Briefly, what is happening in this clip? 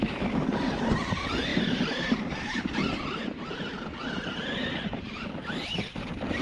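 Losi LMT RC monster truck's electric motor and drivetrain whining, the pitch rising and falling again and again with the throttle, over the noise of tyres on dirt.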